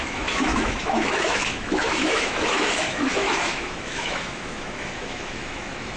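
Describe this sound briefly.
Rain falling steadily on standing floodwater.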